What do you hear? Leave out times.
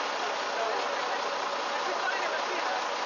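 Voices of a crowd of football fans, talking and calling out without clear words, over a steady hum.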